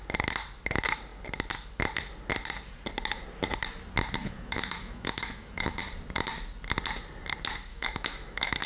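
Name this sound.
cup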